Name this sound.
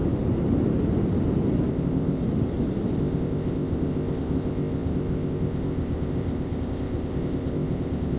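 ocean surf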